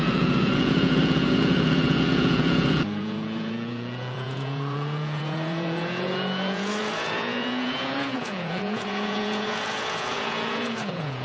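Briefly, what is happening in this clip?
1989 Honda CB-1's 400 cc inline-four engine on its stock exhaust, heard on the move: the engine note climbs through the gears with three quick upshifts, the first two close together.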